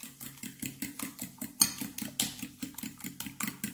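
A metal fork beating raw eggs in a small glass bowl, tapping the glass in a fast, even rhythm of about six strokes a second.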